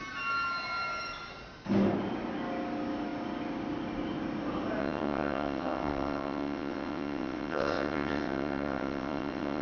Chome Kanda Surugadai, Chiyoda-ku, Tōkyō-to, Japonia - Ochanomizu Station
One of Tokyo's busy railway stations, also one of the most wonderful views in the city. Recorded witz Zoom H2n